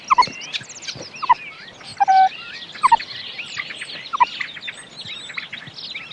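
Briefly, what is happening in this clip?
Meerkats calling: many short, falling chirps and peeps with clicks, building into the dense, overlapping chatter of a group.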